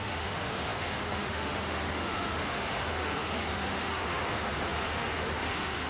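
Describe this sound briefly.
Diesel engines of earthmoving machines, a crawler bulldozer and a wheel loader, running steadily.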